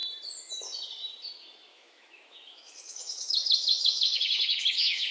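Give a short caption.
Birdsong.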